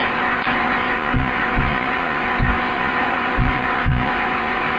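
Steady electrical hum made of several fixed tones, with a single sharp click about half a second in and about five soft, low thumps at uneven spacing.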